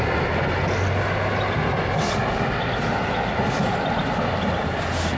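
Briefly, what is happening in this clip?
Electric multiple unit pulling away from the platform and receding: a steady low hum and rumble of the moving train.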